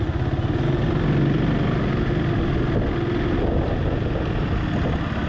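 Steady engine and road rumble of a car driving slowly, heard from inside the cabin.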